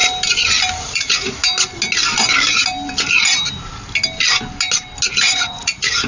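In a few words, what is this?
frying food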